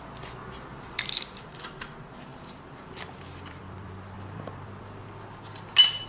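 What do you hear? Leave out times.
Handheld garlic press crushing garlic cloves.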